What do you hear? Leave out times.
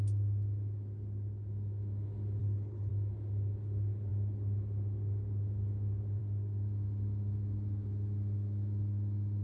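Cabin drone of a Dash 8-400 turboprop airliner's propellers and engines, heard inside the cabin.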